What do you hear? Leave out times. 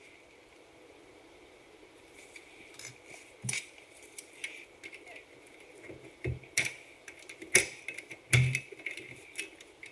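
Irregular metallic clinks and knocks of hand tools and steel parts being handled and set down during work on a wheel hub, a few of them louder.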